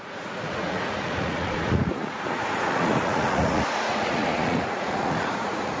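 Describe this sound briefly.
City street ambience: traffic running by with wind buffeting the microphone.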